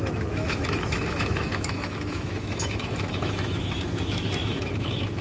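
Engine of a sugarcane juice crusher running steadily with a low, knocking rumble, with scattered light clinks over it.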